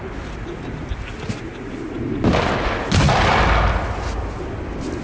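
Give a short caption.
Aerial firework shells bursting overhead.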